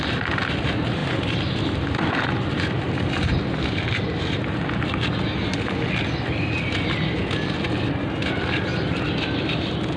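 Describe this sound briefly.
Dry, gritty charcoal crumbling between the fingers, a soft continuous grinding crunch with scattered small crackles.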